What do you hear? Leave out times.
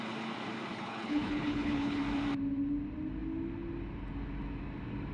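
Airbus A220-100's Pratt & Whitney geared turbofan engines running at taxi power, heard from inside the cabin as the jet taxis and lines up on the runway: a steady rumble and hiss.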